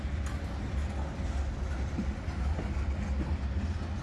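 Freight train's covered hopper cars rolling past close by: a steady low rumble of steel wheels on the rails, with a few faint clicks.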